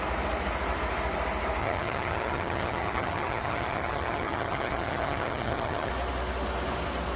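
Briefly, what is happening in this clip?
JNR Class DE10 diesel locomotive running steadily as it slowly pulls a train of 50-series passenger coaches out of the station.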